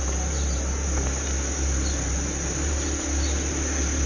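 Steady low rumble with a constant high-pitched hiss over it, with no distinct events.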